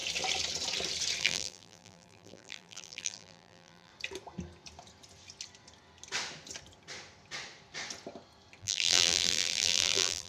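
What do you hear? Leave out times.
Kitchen tap running into a plastic bowl of water in a stainless steel sink as shallots and spices are rinsed by hand, with small splashes of hands rubbing them in the water.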